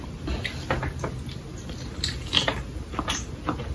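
A person chewing and biting food from a sauced seafood boil: faint, irregular mouth smacks and clicks.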